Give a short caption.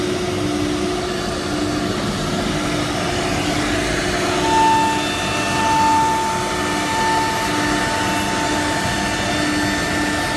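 Holztek R1325 CNC nesting router running, a high spindle whine over the steady noise of its dust extraction as the head works across a panel.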